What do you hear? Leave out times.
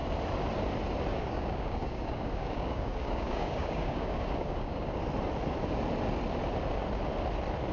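Suzuki DR350's single-cylinder four-stroke engine running as the dirt bike is ridden along a gravel road, under a steady rush of wind noise.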